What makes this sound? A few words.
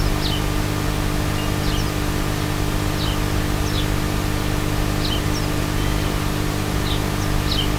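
bird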